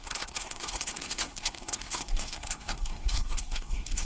Sound effects > Objects / House appliances
Umbrella Hinge recording
Creaking, Hinge, Rattling